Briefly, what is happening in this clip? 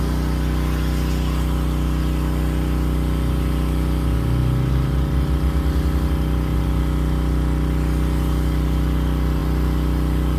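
Gas pressure washer running steadily, its spray hissing from the wand onto concrete.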